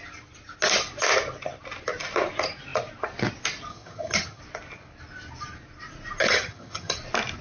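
Plastic pencil box and pencil being handled by a toddler: a string of irregular clicks, taps and knocks of plastic on plastic, loudest about half a second in and again near the end.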